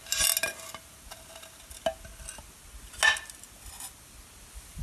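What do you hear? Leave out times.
Cast glass leaf being handled and seated in a slotted wooden base.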